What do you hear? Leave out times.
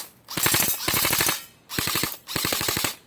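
VFC SCAR airsoft rifle firing on full auto in about seven short bursts, each a rapid string of shots, with brief pauses between bursts.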